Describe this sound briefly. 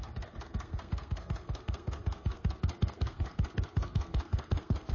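Lister A single-cylinder stationary engine running steadily through a fitted alternative exhaust silencer, an even, regular beat of firing strokes.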